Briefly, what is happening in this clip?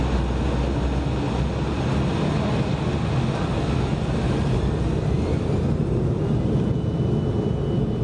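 Cabin noise of an Embraer E175 taxiing with its turbofan engines near idle: a steady low rumble.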